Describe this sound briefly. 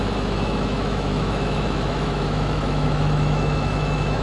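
The diesel engine of an LS XR3135 compact tractor running steadily while the tractor maneuvers with its front loader.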